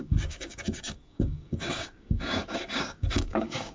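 Hard rubber scouring pad rubbed in quick scratchy strokes over the oiled steel blade of a pair of secateurs, scrubbing off resin and dirt, with a few low knocks among the strokes.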